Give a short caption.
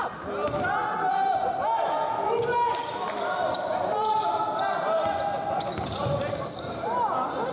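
A basketball bouncing on a sports-hall floor during play, with players' voices calling out, in the echo of a large hall.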